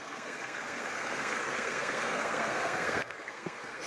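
Water rushing and splashing close by, swelling over about three seconds and then cutting off suddenly.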